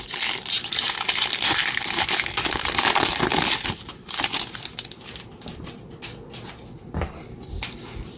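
Magic: The Gathering booster pack wrapper being torn open and crinkled for about four seconds, then a few faint scattered clicks.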